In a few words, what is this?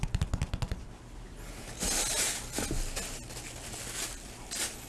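bread tapping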